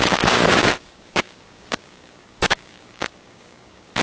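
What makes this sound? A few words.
static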